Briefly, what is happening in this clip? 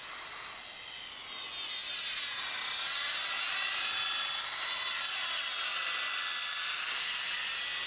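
Small electric motor and propeller of a HobbyZone Champ RC plane whining in flight, the pitch sweeping up and down as the plane changes throttle and passes overhead.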